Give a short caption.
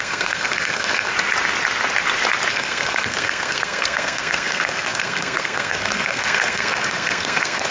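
Audience applauding steadily in a concert hall: dense clapping, with single louder claps standing out above it.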